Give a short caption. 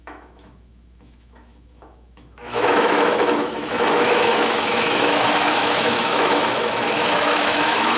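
Corded reciprocating saw cutting through the sheet-steel side of a Ford F100 pickup bed.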